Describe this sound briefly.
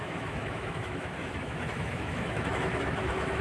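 A vehicle driving, heard from on board: a steady low rumble of engine and road noise that grows slightly louder.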